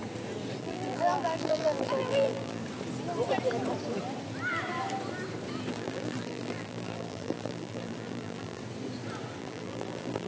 Leuven, Belgique - Girl scouts
Into a quiet park, girl scouts playing and a drone filming her.